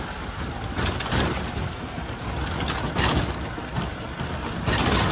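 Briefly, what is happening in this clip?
T-40AM tractor's air-cooled diesel engine running as the tractor drives over rough ground, with a pulsing low rumble and repeated knocks and rattles from the machine.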